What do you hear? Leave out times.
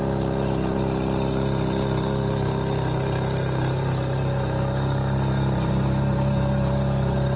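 Ferrari 430 Scuderia's V8 engine idling steadily.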